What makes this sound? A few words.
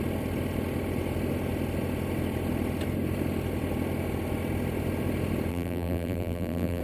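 sawmill engine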